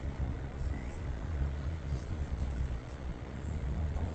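Outdoor stadium ambience: a low, uneven rumble of wind on the microphone over a steady crowd murmur, with a few faint clicks.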